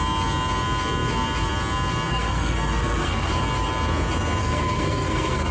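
Cordless electric hair clipper running with a steady hum while it trims short hair on the side of the head, blending a skin fade.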